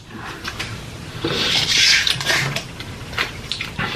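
A small packet crinkling and rustling in the hands, loudest for about a second and a half in the middle, with scattered light clicks and taps of packaging.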